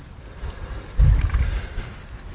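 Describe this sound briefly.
Waders squelching and sucking out of deep, soft mud as a man wades slowly.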